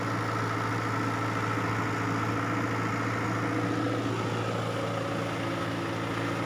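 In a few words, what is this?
tractor engine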